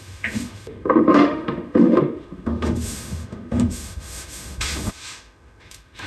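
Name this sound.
water tap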